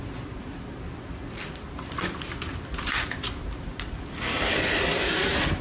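Rotary cutter rolling along a ruler and slicing through fabric on a cutting mat: one rasping stroke of about a second and a half near the end, after a couple of light clicks.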